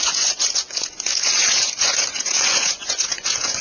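Foil wrapper of a Topps Finest trading-card pack crinkling and crackling as it is handled and crumpled by hand. The noise is loudest about two seconds in and stops just before the end.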